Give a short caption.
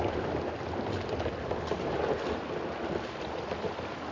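Water splashing and sloshing around a kayak on the river, with irregular small splashes, and wind buffeting the microphone.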